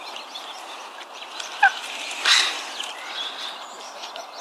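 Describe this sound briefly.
Birds calling and chirping faintly over a steady outdoor background hiss.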